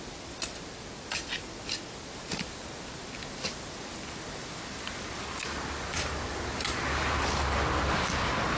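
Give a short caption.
Steel spade digging into damp clay soil: irregular sharp clinks and knocks as the blade strikes and levers the earth.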